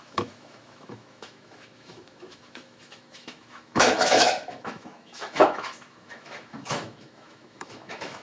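Scattered knocks and clicks from handling work, with a louder short scraping, rustling burst about three and a half seconds in and another sharp knock a second later.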